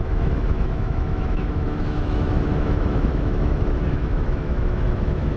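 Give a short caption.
Suzuki 125 motorcycle engine running steadily while riding along the road, its pitch shifting a little now and then with the throttle, over a steady rush of wind noise.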